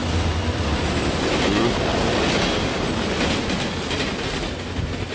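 Passing train: a steady rumble and rattle of wheels on the rails, easing off slightly toward the end.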